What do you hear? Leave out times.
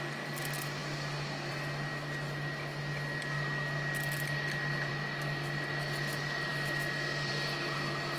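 Boeing 777-300ER's GE90 jet engines running at low power as the airliner taxis: a steady whine with a thin high tone.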